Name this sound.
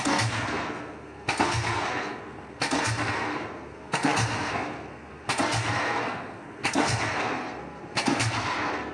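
pile driver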